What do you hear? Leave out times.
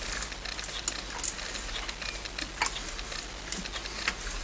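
A 7x12 mini lathe running slowly, winding wire into a coil spring on a mandrel in its chuck, with the change wheels driving the feed: a faint steady running noise with frequent irregular light ticks and clicks.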